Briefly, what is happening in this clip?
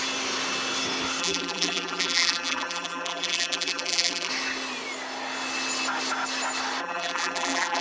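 Steady whir of motor-driven fan machinery with a constant low hum.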